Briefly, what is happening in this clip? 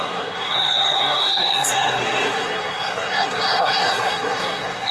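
Busy wrestling-arena din: many voices and shouts echoing in a large hall, with frequent short, high referee-whistle blasts from the mats and occasional thumps.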